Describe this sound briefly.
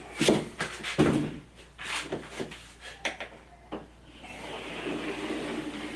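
Hand work on sheetrock: a string of knocks and clicks, with two longer scraping stretches.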